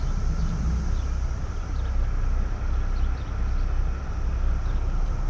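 Steady street traffic noise at a city intersection: an even, low rumble with no single event standing out.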